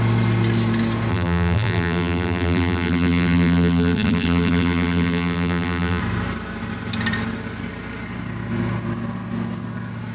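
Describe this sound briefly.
A steady low hum that swells and fades, with scattered light clicks and rattles.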